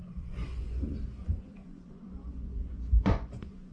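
Plastic toilet lid being lifted, with soft handling rustle and one sharp knock about three seconds in.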